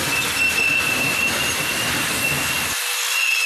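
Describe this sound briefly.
A freight train of empty grain hopper cars rolling past close by, with a steady high-pitched wheel squeal over the rolling rattle of the wagons.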